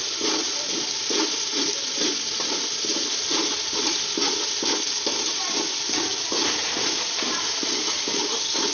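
Onion and spice masala sizzling in ghee in a large aluminium pot while a metal ladle stirs and scrapes it in rhythmic strokes, about two or three a second, during the bhunai (frying) stage.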